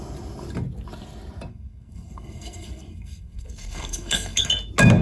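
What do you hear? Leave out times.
Hammer blows on a metal drift, knocking a new rear brake pad into its caliper carrier bracket: a few light taps.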